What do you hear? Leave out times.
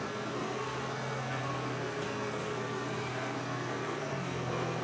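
City bus engine pulling under load, heard from inside the cabin.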